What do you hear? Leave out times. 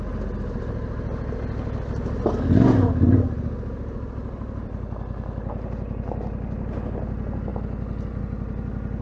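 Yamaha Ténéré 700's parallel-twin engine running at low speed on a rough dirt and gravel track, with a few brief rises in revs.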